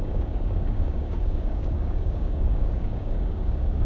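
Car driving on a muddy dirt track, heard from inside the cabin: a steady low rumble of engine and tyres.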